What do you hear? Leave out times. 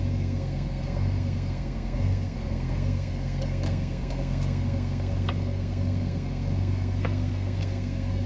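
Diesel engines of a JCB backhoe loader and a tractor running steadily, a deep drone that wavers slightly as the backhoe works, with a few sharp knocks along the way.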